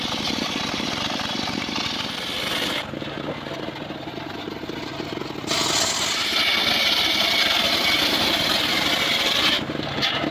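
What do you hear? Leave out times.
Homemade engine-driven bench circular saw ripping a teak beam lengthwise: the engine runs steadily under the hiss and whine of the blade cutting through the wood.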